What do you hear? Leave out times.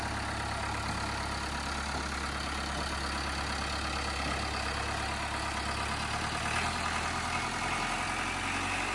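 JCB 3DX backhoe loader's diesel engine working under load while loading.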